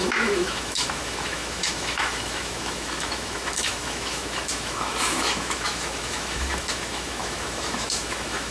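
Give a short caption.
Table eating sounds: spoon and chopsticks clicking and tapping against bowls in scattered sharp ticks, with chewing in between.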